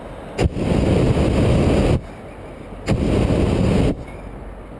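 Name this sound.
balloon burner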